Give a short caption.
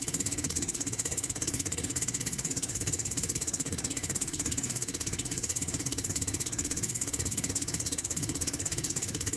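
Engine of a motorized outrigger boat (bangka) running steadily under way, a rapid, even chugging.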